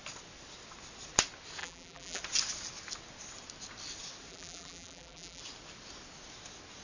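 Computer mouse clicks and keyboard keystrokes while software values are edited: one sharp click about a second in, a quick cluster of taps a second later, then a few faint ticks over quiet room hiss.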